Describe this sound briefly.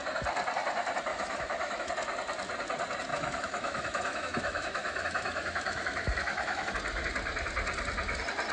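G-scale streamlined double Hudson Garratt model locomotive and its freight cars running along garden railway track: a steady, fast mechanical rattle of wheels and drive.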